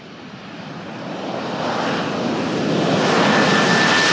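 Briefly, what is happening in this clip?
Embraer KC-390's twin turbofan jet engines during a pass overhead.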